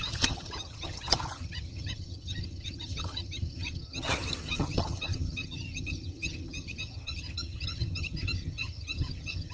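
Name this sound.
wind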